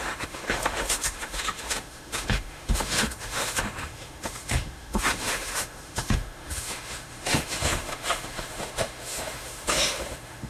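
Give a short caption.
Foil baseball card packs being pulled from a cardboard box and set down in stacks on a wooden desk: light rustling of the wrappers with scattered sharp taps and knocks.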